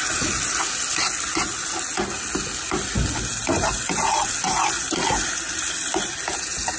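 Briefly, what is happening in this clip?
Metal spoon stirring ground beef and sauce in a frying pan, its edge clicking and scraping against the pan in sharp, irregular strokes, over a steady sizzle of the meat frying on the burner.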